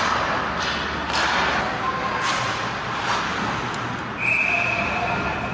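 Ice hockey play in an arena: sharp clacks of sticks and puck against the ice and boards, about five in the first few seconds, over a steady echoing hall noise. A single steady high tone is held for about a second roughly midway.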